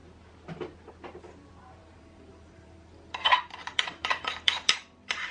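Metal spoon scraping and clinking against a ceramic bowl while scooping out thick whipped coffee. About three seconds in comes a quick run of sharp clinks and scrapes, ending in one longer scrape.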